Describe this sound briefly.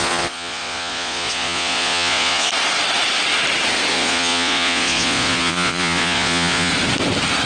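Heavy rain from a summer cold front.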